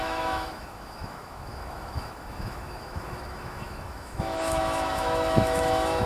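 Distant diesel locomotive horn of BNSF 6390, a chord of several tones: a short blast ending about half a second in, then a longer blast of about two seconds past the middle.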